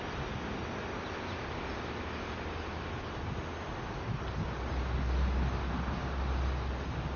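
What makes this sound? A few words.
diesel locomotive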